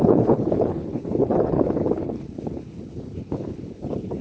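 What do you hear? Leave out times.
Wind buffeting the microphone: a low, noisy roar that swells and fades in gusts.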